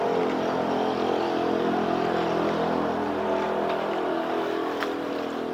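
An engine running steadily with an even hum, its pitch shifting only slightly.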